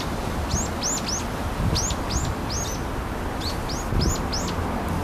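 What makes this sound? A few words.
songbird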